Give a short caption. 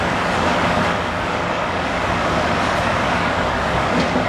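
Volvo tracked excavator's diesel engine running steadily under load as its demolition attachment works the building, with a few brief crunches of debris.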